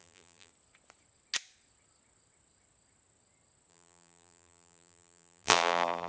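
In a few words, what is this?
pistol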